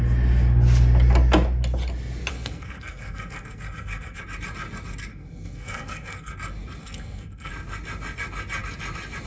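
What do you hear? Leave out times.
Diamond needle file stroking back and forth over the edges of a machined metal burnishing-tool body held in a vise, deburring it: repeated light rasping strokes.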